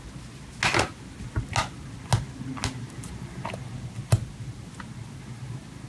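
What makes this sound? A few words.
slime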